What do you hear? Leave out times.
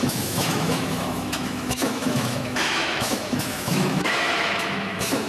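Four-head linear weigher on a vertical form-fill-seal packing machine running, with repeated sharp metallic knocks and clatter from the weigh-hopper gates opening and shutting.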